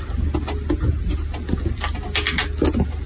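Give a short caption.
Adhesive-backed cork tape being peeled off a smooth panel.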